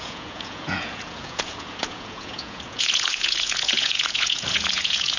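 A few sharp knocks. Then, about halfway, pieces of raw eel start sizzling and crackling in hot ajillo oil in a small cast-iron skillet over a charcoal grill.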